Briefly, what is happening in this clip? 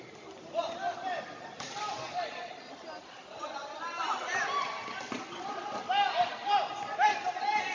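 Courtside voices shouting and calling during a basketball game, with a basketball dribbled on the hard court.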